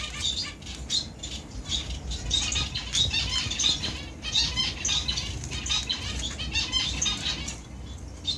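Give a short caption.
Lutino cockatiel grinding its beak: bouts of fast, soft grating clicks with short pauses between them. This is typical of a contented, drowsy cockatiel settling toward sleep.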